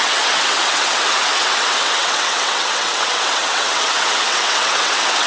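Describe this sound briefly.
Steady hiss of heavy rain together with flood runoff rushing down a dirt driveway turned stream.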